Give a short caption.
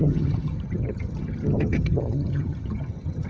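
Single-bladed canoe paddle strokes pulling through lake water, with water rushing along the hull, in a recurring rhythm. Wind buffets the microphone.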